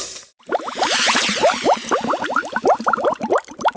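Water bubbling: a dense run of short, quickly rising blips that starts about half a second in, after a brief gap.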